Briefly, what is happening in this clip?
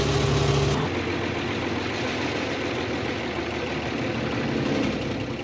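Diesel engine of a 200 kVA Kirloskar silent generator running steadily, a constant hum with a clear steady tone.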